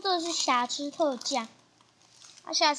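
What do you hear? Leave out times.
Cellophane wrapping crinkling in short rustles as plastic-bagged squishy toys are handled, between several stretches of a young girl's voice.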